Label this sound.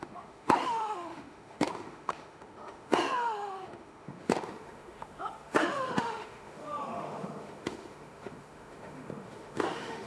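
tennis rally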